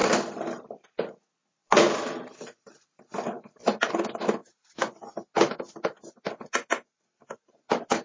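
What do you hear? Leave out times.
Wooden spoon scraping and knocking against an aluminium saucepan in quick irregular strokes, stirring and pressing thick blended cabbage fufu as it cooks.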